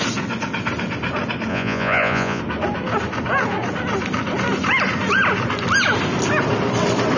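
Newborn puppies, two days old, squeaking and whimpering as they nurse: many short, high squeaks that rise and fall, coming thicker from about two seconds in.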